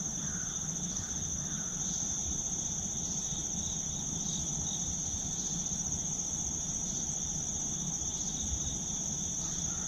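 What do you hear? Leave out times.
Steady high-pitched chorus of insects, crickets or similar.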